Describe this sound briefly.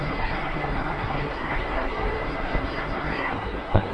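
Electric bell ringing.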